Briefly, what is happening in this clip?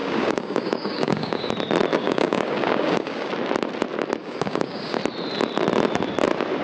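Fireworks display: a dense, continuous run of bangs and crackling from bursting aerial shells.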